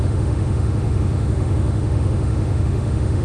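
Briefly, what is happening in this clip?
Truck diesel engine heard from inside the cab, running steadily at a fast idle of about 1000 to 1500 rpm to build air-brake pressure as the air tanks fill toward full.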